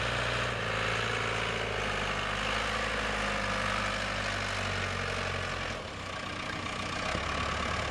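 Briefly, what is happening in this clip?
1986 Case 580 Super E backhoe's Case 4-390 four-cylinder diesel engine running as the machine drives in tight circles. The engine note shifts up and down a few times as the load and throttle change.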